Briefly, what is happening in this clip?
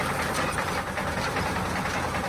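New Holland Fiat 480 tractor's three-cylinder diesel engine running steadily under load, driving a front-mounted reaper binder as it cuts standing wheat. Engine and reaper machinery together.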